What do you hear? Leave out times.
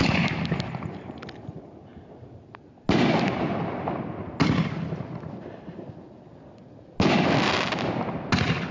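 Multi-shot consumer firework cake firing aerial shots.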